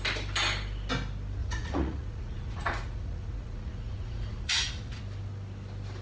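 Small objects being picked up and set down on a wooden dresser top: scattered light knocks and clinks, the sharpest about four and a half seconds in, over a steady low hum.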